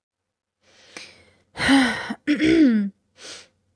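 A woman sighing in exasperation: a breath in about a second in, then two voiced sighs that fall in pitch, and a short breath out near the end.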